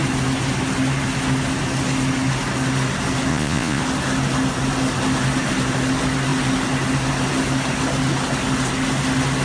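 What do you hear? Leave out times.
Twin steam jet-cook injectors blowing live steam into water in a large stainless vessel, making a loud, steady rushing roar with a low hum underneath.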